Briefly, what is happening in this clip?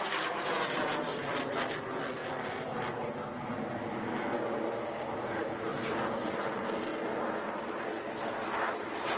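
Jet noise from a pair of T-50 Golden Eagle jets, each with a single turbofan engine, flying past.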